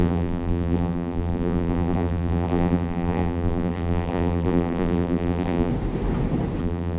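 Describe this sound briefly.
Cabin running noise of a Taiwan Railways EMU800 electric multiple unit at speed: a steady rumble of wheels on rail, with scattered sharp clicks as the wheels pass rail joints.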